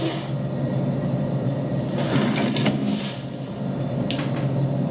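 Horror film soundtrack: a steady low rumbling drone, with a brief noisy swell near the middle and two sharp clicks near the end.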